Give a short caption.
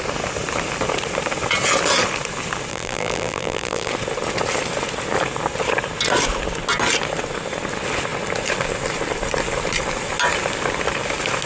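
A metal pot of water at a rolling boil over a portable gas stove, bubbling with a steady faint hiss.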